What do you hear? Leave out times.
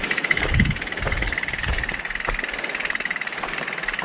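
Mountain bike coasting down a dirt trail: a fast, even ticking from the rear hub freewheeling, over tyre noise on the dirt.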